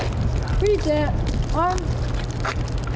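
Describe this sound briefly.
Outdoor ambience picked up by an open microphone.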